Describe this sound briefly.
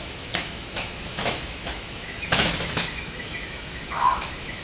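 Zebra doves fighting.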